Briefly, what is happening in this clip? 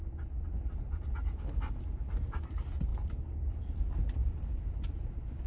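Cabin sound of an off-road vehicle crawling over a rutted dirt and snow trail.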